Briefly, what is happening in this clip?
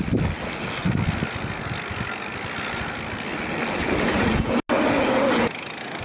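Mountain bike descending a dirt trail, heard from a bike-mounted camera: a steady rush of wind on the microphone mixed with tyre and trail noise.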